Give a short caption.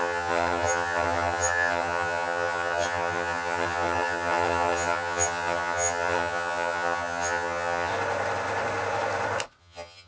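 Drill press motor running steadily while drilling holes through rosewood handle scales.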